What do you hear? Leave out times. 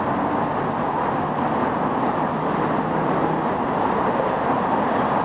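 Steady rush of wind on a bike-mounted camera's microphone mixed with the noise of car traffic passing through the intersection.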